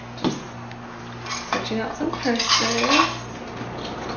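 Light clinks and knocks of things being handled on a table, among them a glass wine bottle and a purse's metal clasp. A short wavering hum comes in the middle, over a steady low hum.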